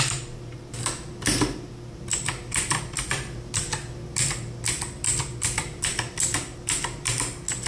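Key presses on an HP GK320 mechanical keyboard with clicky blue switches: a few separate clicks at first, then a steadier run of about two or three clicks a second from about two seconds in.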